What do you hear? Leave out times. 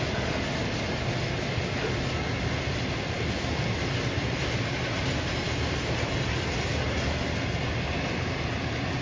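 Freight train of covered hopper wagons rolling steadily across a railway bridge: a continuous low rumble of wagon wheels on the rails.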